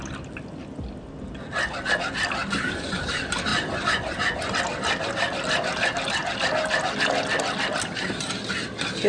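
Milk being poured into a saucepan of roux while a wire whisk beats it, the whisk clicking and scraping rapidly against the pan from a couple of seconds in.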